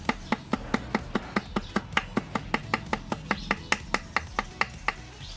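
Small hammer tapping gasket material against the edge of a two-stroke reed valve block to cut out a homemade reed valve gasket: quick, even, light strikes at about four a second, pausing briefly near the end.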